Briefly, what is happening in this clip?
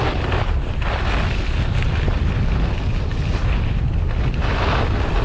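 Wind buffeting the microphone as a skier runs downhill, a heavy steady rumble, with a few louder swishes of skis scraping across groomed snow on the turns.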